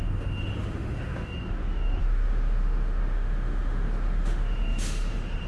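City bus running at the stop with a steady low rumble and a thin high whine that drops in and out. There is a brief hiss about five seconds in.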